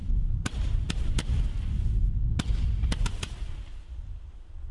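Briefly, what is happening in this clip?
Weco Magical Shots 30-shot Roman candle firing its coloured stars one after another: an irregular run of sharp launch pops over a steady low rumble.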